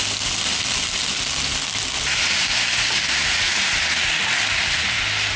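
Onion and chicken frying in sesame oil in a pan on high heat: a steady sizzle with fine crackling, turning into a denser, even hiss about two seconds in.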